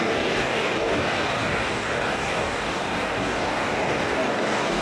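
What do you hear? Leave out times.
Jet airliner flying past as it comes in to land.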